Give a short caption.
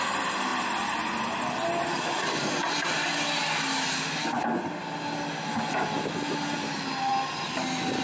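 Doosan DX225LCA excavator's diesel engine running steadily under working load while it digs and loads sand into a dump truck.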